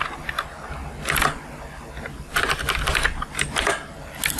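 Typing on a computer keyboard: scattered key clicks in a few short irregular runs.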